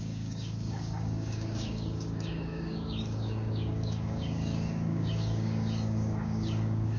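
A steady low hum with faint, short, repeated chirps of small birds over it from about one and a half seconds in.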